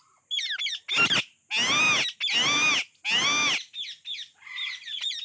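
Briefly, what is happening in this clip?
Alexandrine parakeet calling.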